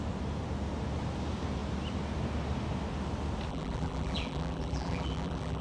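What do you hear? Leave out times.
Outdoor background noise with short scattered bird chirps.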